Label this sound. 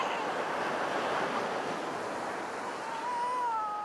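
surf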